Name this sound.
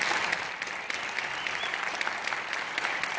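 applause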